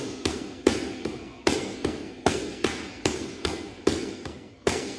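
Boxing-gloved one-two punches landing on a partner's hand-held target in quick succession, about fourteen sharp slaps at roughly two and a half a second, each with a short echo.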